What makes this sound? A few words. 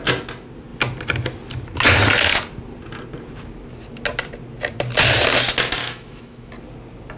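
cordless screwdriver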